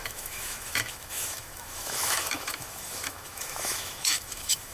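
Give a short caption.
Metal serving spoon clinking and scraping against ceramic plates and the cooking pot as stuffed quince and stewed meat are dished out, in scattered clicks and short scrapes.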